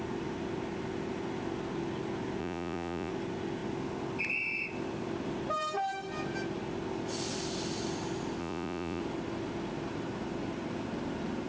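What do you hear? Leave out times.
Class 37 diesel locomotive 37254 working hard, its English Electric 12CSVT V12 engine running under power with rail noise, heard from an open carriage window.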